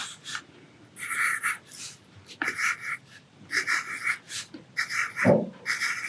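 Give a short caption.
Pencil drawing short strokes on paper, sketching small leaves.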